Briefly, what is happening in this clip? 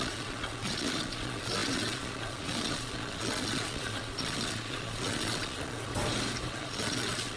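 Dishwasher running.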